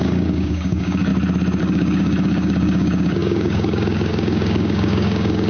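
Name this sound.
engine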